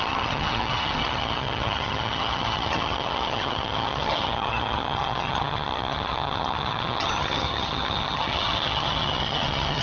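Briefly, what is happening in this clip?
Wood fire burning in a rocket stove under a teapot.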